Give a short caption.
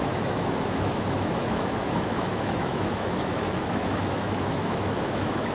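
Steady rushing of whitewater on Silver Creek, pouring over a low rock ledge and churning in the pool below. It is an even, unbroken roar, strongest in the low and middle range, with no separate splashes standing out.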